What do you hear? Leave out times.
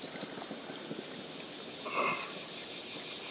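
Steady high-pitched chorus of insects that grows louder.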